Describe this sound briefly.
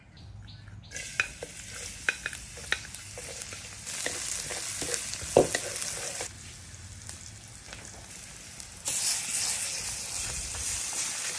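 Food sizzling in a hot pan while being stirred, with scattered clicks and scrapes of a utensil against the pan. The sizzle jumps louder and quieter in abrupt steps.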